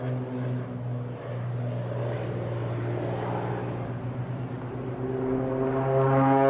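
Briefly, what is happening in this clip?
Cessna A185F Skywagon's six-cylinder Continental IO-520 engine and propeller droning in flight as the aircraft dives and banks overhead. The pitch falls and the sound fades as it passes.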